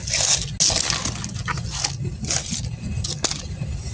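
A kitten chewing and crunching on crispy fried chicken, an irregular run of crunches and tearing with the loudest about half a second in.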